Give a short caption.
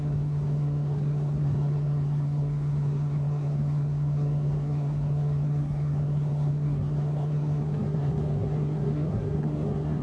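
Helio Courier's geared Lycoming GO-480 flat-six engine and propeller droning steadily in flight, heard inside the cabin along with the rush of the airflow.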